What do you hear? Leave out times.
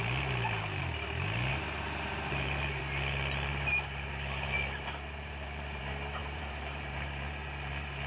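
Diesel engine of a small crawler bulldozer working under load as it pushes soil into a dump truck, with the truck's engine running alongside.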